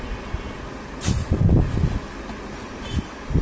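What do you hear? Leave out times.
Cardboard saree boxes being handled.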